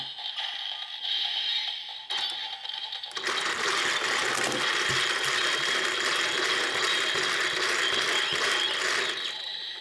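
The hand crank of a DX Build Driver toy being turned, its plastic gears and ratchet giving a fast clicking clatter that grows louder and denser about three and a half seconds in and keeps up until near the end.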